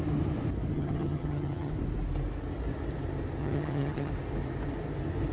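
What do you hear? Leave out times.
Steady low rumble heard inside a moving car's cabin, from its engine and its tyres running over a rain-flooded road.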